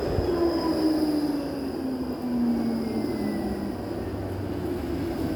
Sound effects > Vehicles
04.Tram tostop hervanta28.11
A tram is nearing a tram station, slowing down in order to stop. You can hear the slowing down.
stop, field-recording